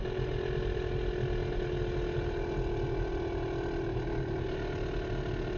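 Ford MT82 Getrag six-speed manual gearbox in a 2014 Mustang whining under drive: a loud, steady whine over the engine and road noise inside the cabin, its pitch drifting slowly lower. The whine is the sign of a failing transmission.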